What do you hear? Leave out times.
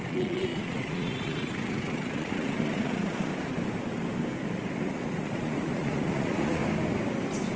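Busy road traffic passing close by: motorcycles, vans, a jeepney and trucks running in a steady wash of engine and tyre noise.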